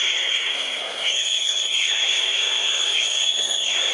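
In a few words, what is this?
whistle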